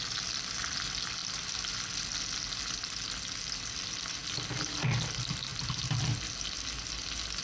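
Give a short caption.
A whole stuffed Caspian mullet frying in hot oil in a pan, a loud steady sizzle.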